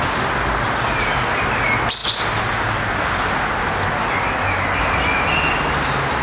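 Steady outdoor background hiss, with a short high-pitched double chirp from a small animal about one and a half seconds in.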